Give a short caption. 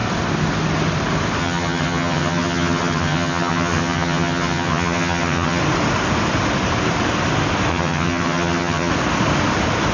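Water pouring over an artificial rock waterfall and splashing into a pool.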